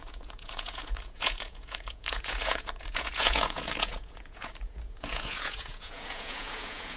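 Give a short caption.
A foil trading-card pack wrapper being torn open and crinkled by hand.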